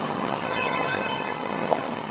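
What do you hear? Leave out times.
City street traffic at an intersection: a steady hum of passing vehicles.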